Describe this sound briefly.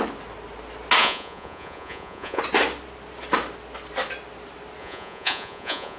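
A spanner clinking and clicking on the lock bolt of a bandsaw's lower blade-guide assembly as the bolt is loosened: about a dozen irregular sharp metal taps.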